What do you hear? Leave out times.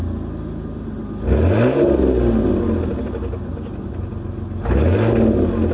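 2007 Ford Taurus V6 engine heard at the exhaust, idling steadily.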